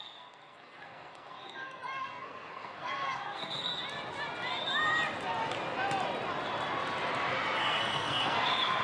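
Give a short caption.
Busy indoor volleyball hall: many overlapping voices of players and spectators calling and chattering, over scattered thuds of volleyballs being hit and bounced and short high squeaks.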